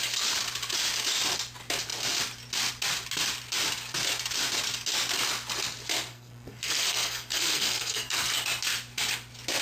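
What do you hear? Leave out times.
Heavy leather boots stamping and grinding on the broken pieces of an old word processor: a rapid, irregular run of plastic cracking, crunching, and metal parts and keys clinking and clattering underfoot.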